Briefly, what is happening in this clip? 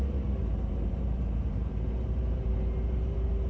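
Inside a NefAZ-5299 city bus on the move: low engine drone with road noise.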